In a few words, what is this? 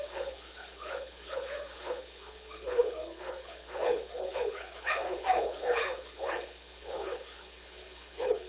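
dog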